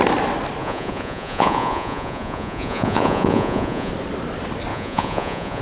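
Tennis rally on a grass court: sharp pops of the ball coming off the racquet strings and bouncing, roughly every one and a half seconds, over a hushed crowd.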